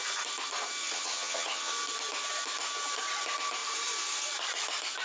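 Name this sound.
mallet and chisel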